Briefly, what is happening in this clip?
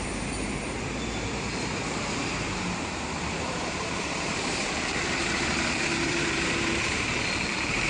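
Alexander Dennis Enviro500 MMC double-decker bus drawing past close by.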